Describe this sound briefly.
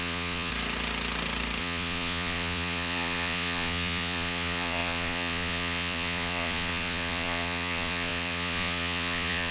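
Pressure washer running steadily, its motor droning under the hiss of the high-pressure jet spraying a car's wheel and tyre.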